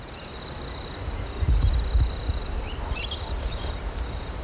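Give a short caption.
Night insects chirping as a faint, steady high-pitched drone at two pitches.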